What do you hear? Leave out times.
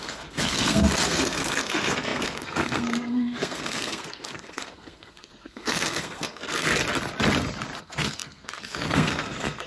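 Plastic packaging crinkling and rustling in uneven bursts with short pauses as a newly delivered bag is unwrapped.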